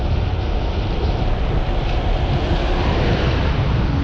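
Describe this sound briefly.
Heavy wind rumble on the microphone.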